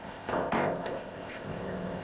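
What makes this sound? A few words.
knock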